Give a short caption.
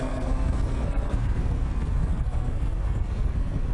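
Yamaha XJ900S Diversion's inline-four engine running steadily while riding on the road, under heavy wind rush on the microphone.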